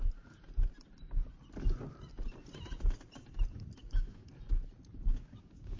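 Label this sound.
footsteps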